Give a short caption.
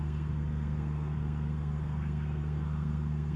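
Steady low machine hum that does not change, with faint distant voices over it.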